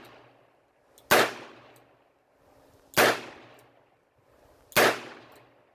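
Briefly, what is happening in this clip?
Smith & Wesson Model 19 revolver firing.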